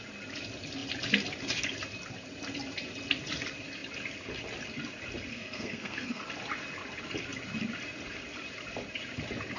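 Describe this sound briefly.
Kitchen faucet running into a stainless steel sink while raw pork chops are rinsed under the stream by hand.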